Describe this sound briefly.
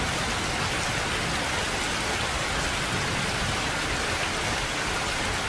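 Heavy rain falling steadily.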